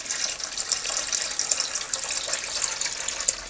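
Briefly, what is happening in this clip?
Water poured in a steady stream from a glass carafe into the plastic water reservoir of a Delta grind-and-brew coffee maker.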